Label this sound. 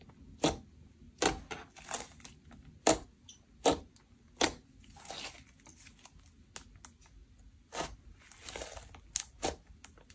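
slime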